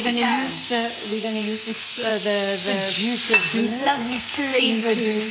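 Marinated chicken breasts sizzling as they brown in a hot frying pan, a steady crackle, with a woman's voice talking over it.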